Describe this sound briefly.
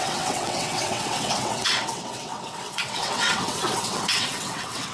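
Water bubbling in a hot metal kadai with chopped vegetables as it is stirred, the metal ladle knocking against the pan several times.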